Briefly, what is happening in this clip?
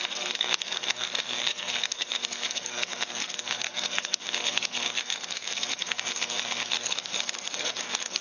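Stick (arc) welding with a 3/32-inch 6013 electrode on DC electrode positive, on thin sheet steel: a steady, dense crackle and sizzle of the arc and spatter over a low hum.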